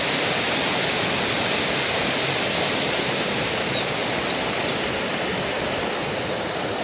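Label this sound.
forest ambience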